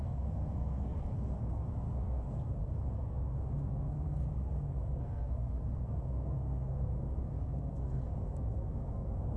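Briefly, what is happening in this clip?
A motor vehicle's engine running steadily.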